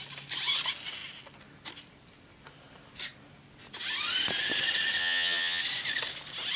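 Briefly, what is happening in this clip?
Toy RC rock-crawler truck's electric motor and gearbox whining high, the pitch rising and falling with the throttle.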